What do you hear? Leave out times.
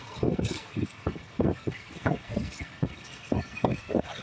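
Passenger train coach running at speed, heard from its doorway: wheels clattering rapidly and unevenly over the rail joints over a steady rush of track noise.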